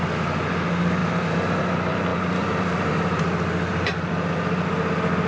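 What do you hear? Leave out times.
New Holland M 135 tractor's diesel engine running steadily under load while pulling a mounted plough through wet, muddy ground.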